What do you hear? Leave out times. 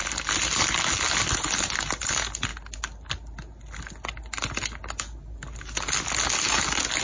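Paper bag and clear plastic wrap of a frozen sandwich crinkling and rustling as they are handled.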